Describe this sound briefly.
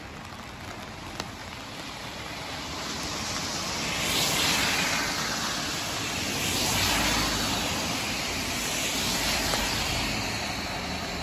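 Highway coach moving off along a rain-wet street, its diesel engine running under the hiss of tyres on the wet road.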